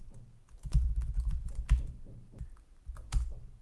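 Typing on a computer keyboard: irregular keystrokes with short pauses between runs, and a louder key press a little after three seconds in.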